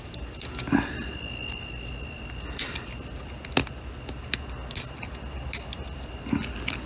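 Plastic case of a FLIR ONE Gen 2 thermal camera being pried apart by hand with a plastic pry tool: a scattered series of sharp plastic clicks and snaps as the clips let go, the loudest about two and a half seconds in.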